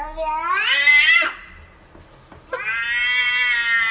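Domestic cat yowling in long drawn-out calls. The first rises in pitch and breaks off about one and a half seconds in. A second long, steady yowl starts near the end.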